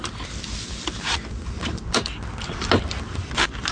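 Plastic push-pin retainer clips on a 2018 Ford F-150's upper radiator cover panel being pried loose by hand. There are scattered small clicks, with three sharper snaps in the second half.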